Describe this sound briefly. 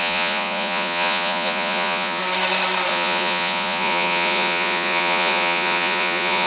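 Small electric blade grinder running steadily, grinding granulated sugar into powdered sugar.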